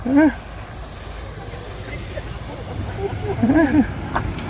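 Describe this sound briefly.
Low, steady outdoor background rumble on the microphone.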